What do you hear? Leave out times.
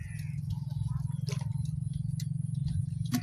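Small fish being taken from a net and dropped into an aluminium pot: scattered light clicks and taps.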